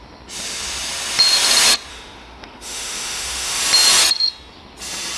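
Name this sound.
coin drop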